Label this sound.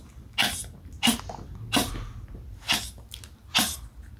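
dog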